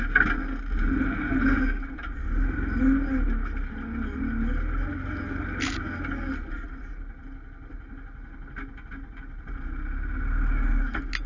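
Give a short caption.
ATV engine running under changing throttle, revving up and easing off in repeated surges, with a few sharp clicks along the way.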